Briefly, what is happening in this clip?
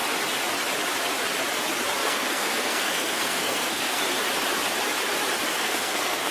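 Large football stadium crowd making a loud, steady wash of noise, with no single voice or chant standing out.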